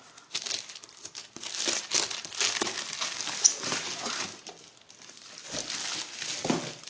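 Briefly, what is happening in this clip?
Plastic wrapping crinkling and rustling as hands handle a plastic-wrapped toilet cistern in its cardboard carton, with a few short knocks.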